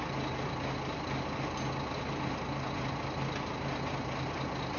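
A steady, low engine-like hum with an even mechanical noise over it, unchanging throughout, cutting off abruptly at the end.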